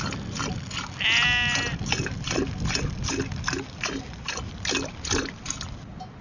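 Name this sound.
hand milking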